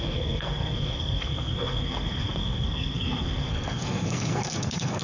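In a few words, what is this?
insect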